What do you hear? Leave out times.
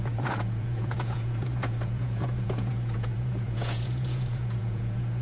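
Cardboard box and packaging rustling and crinkling, with scattered light clicks and scrapes, as a collector doll is unpacked by hand. A steady low electrical hum runs underneath.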